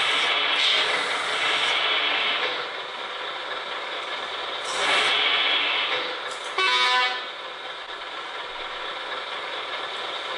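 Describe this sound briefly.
Hydraulic pump of a 1/14 scale RC MAN 8x8 truck's loader crane, running with a steady whine while the crane boom is raised.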